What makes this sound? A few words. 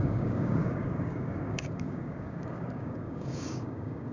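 background noise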